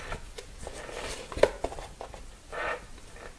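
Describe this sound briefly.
Waxed polyester macramé cords rasping and rustling as they are drawn through and pulled tight into small knots, in short strokes.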